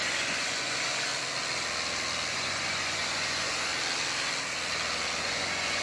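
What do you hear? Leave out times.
Diesel engines of two tractors, an 85 hp four-cylinder New Holland Dabung 85 and a three-cylinder Ford 4610, running steadily under heavy load as they pull a fully loaded sugarcane trolley.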